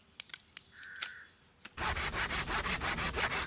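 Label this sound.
hand saw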